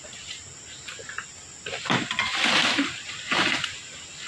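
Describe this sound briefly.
A long-poled oil palm harvesting sickle rustles and scrapes among the palm's fronds in a few short bursts.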